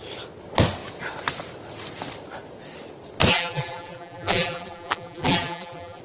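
Bellota axe chopping into a fallen, still-green pine trunk: six sharp strikes, one about half a second in and then roughly one a second from about three seconds in.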